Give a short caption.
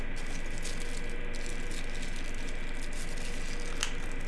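Plastic and paper wrapping crinkling softly as a tablet charger is unwrapped by hand.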